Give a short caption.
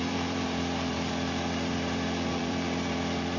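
A Stihl chainsaw running at high revs.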